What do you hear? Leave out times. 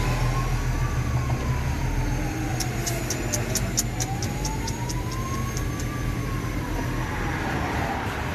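Emergency-vehicle siren on a slow wail.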